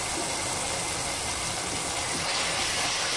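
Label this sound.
frying food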